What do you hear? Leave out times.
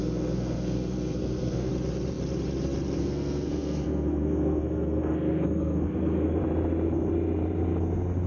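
Honda CBR1000RR's inline-four engine running at steady cruising revs while riding, its note shifting a little in pitch as the throttle changes, over a faint rush of road and wind noise.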